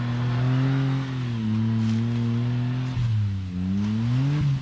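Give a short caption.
Suzuki Jimny's engine revving hard under load as it climbs a steep dirt slope.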